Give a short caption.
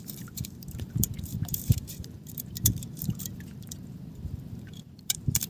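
Low, uneven rumble with frequent sharp clicks and scrapes throughout: handling noise from a hand-held camera aboard a small outrigger boat while handlines and bait tins are worked.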